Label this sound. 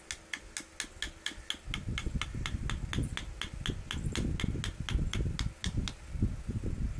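hammer and chisel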